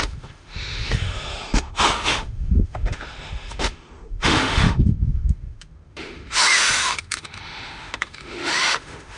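Milwaukee 18V cordless drill run in several short bursts, starting a hole in the excavator's body panel. The motor's whine rises and falls with each squeeze and release of the trigger.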